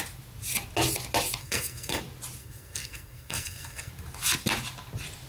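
Tarot cards being handled: a string of faint, irregular flicks and rustles as the deck is worked and a card is drawn.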